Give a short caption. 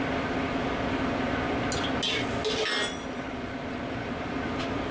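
Minced meat stir-frying in an iron wok: a metal ladle scraping and clicking against the wok over steady sizzling.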